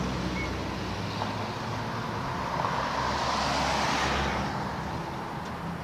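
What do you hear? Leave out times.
Street traffic.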